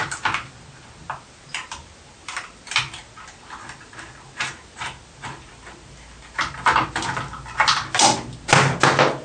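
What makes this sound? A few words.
metal parts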